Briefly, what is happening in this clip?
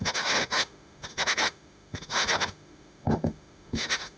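Drawing on paper.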